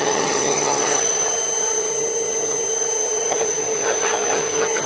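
Milwaukee M18 cordless wet/dry vacuum switched on, its motor spinning up at once and then running steadily with a high whine while it sucks up water through the hose in wet mode. From about three and a half seconds in, irregular crackles and slurps mix in as the nozzle draws the last of the water.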